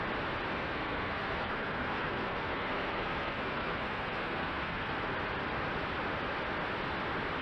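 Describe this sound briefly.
Steady, loud hiss with a few faint steady tones under it, holding one level throughout.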